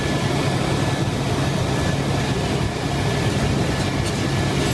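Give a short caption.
Helicopter cabin noise in flight: a steady, dense drone of rotor and engine heard from inside the cabin, with a thin, steady high whine running through it.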